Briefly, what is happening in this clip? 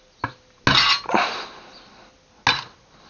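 Screwdriver clinking and scraping against the metal blade guard and arbor of an Iskra hand-held circular saw: scattered sharp metallic knocks.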